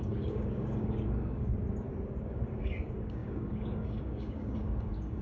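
Budgerigars giving soft, scattered chirps, with a clearer chirp about two and a half seconds in, over a steady low background hum.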